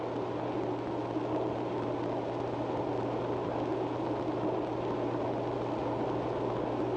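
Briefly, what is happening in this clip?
Steady noise of a laboratory wave tank running, its wave-making machinery and moving water, with a steady low hum underneath.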